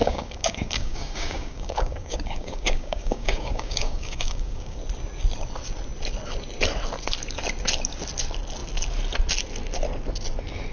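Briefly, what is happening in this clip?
Close-miked chewing and biting of baked bread with a sausage and cheese topping, with many small crunches and wet mouth clicks throughout.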